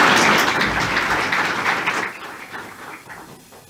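Audience applauding, the clapping thinning out and dying away about two seconds in.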